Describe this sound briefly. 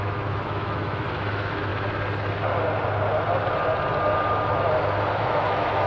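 Eurocopter HM-3 Cougar twin-turbine military helicopter running on the ground with its main rotor turning: a steady turbine whine over a low hum.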